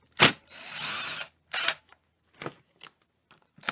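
Cordless drill run twice in short bursts, each starting with a sharp clack and whirring for under a second with its pitch rising and falling, and a few light metal clicks between.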